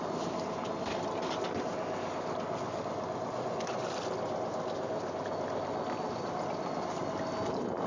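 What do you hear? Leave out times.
Steady drone of a fishing boat's engine with a few held tones, broken by scattered sharp knocks and clicks of fishing tackle being handled against the gunwale.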